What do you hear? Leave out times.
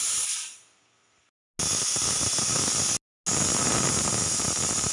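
Stovetop pressure cooker whistling: steam jets out from under the weighted whistle valve in a loud, shrill hiss, a sign that the cooker is at full pressure.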